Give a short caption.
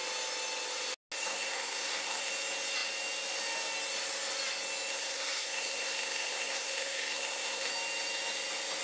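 Compressed-air spray gun hissing steadily as it sprays a coat of finish, with a steady hum underneath that shifts slightly in pitch a couple of times.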